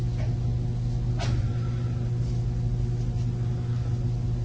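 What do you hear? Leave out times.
Steady low hum of room tone.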